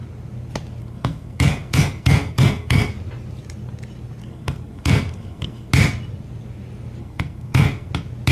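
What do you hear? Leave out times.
Sharp, irregular metal knocks and taps from hand tools working a Holley four-barrel carburetor apart with a screwdriver, some single and some in quick runs of four or five, over a steady low hum.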